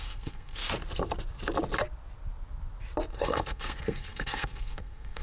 Sound effects > Vehicles
Ford 115 T350 - Oil tank open n close
115, 2003, 2003-model, 2025, A2WS, August, Ford, Ford-Transit, France, FR-AV2, Mono, Old, Single-mic-mono, SM57, T350, Tascam, Van, Vehicle